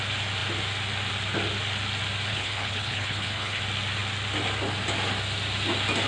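Drumstick pieces, tomato and spices sizzling in hot oil in a karai, a steady hiss. Near the end a few light scrapes as a spatula starts stirring the pan.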